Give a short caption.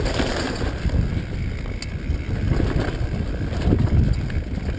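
Mountain bike descending a dirt singletrack: tyres rumbling over the ground with wind on the microphone and the rattle of the bike.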